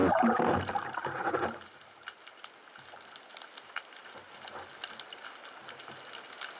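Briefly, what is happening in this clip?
Underwater sound on a speargun-mounted camera: diver's bubbles gurgling, with scattered sharp knocks and clicks of gear.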